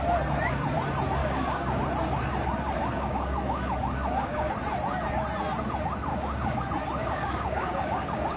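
Emergency vehicle siren in a fast yelp, its pitch sweeping up and down about three times a second without a break, over the hubbub of a large crowd.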